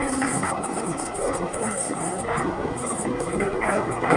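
Marker pen writing on a whiteboard: faint, short scratching strokes as letters are drawn.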